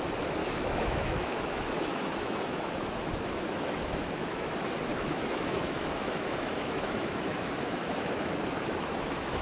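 Shallow mountain creek rushing steadily over rocks and small cascades, a continuous even wash of water noise.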